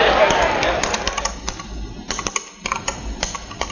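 Typing on a computer keyboard: irregular runs of sharp key clicks with brief pauses between them.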